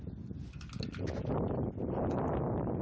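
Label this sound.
wrench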